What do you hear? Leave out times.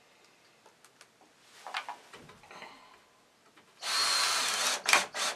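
Hand-held power drill driving screws into wooden pallet boards.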